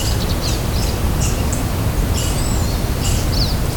Woodbury Village Rd, Ainsworth Hot Springs, BC, Canada - Morning. Hazy sky, looking at Kootenay Lake
9 August 2018, 07:20